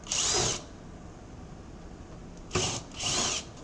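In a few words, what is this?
cordless drill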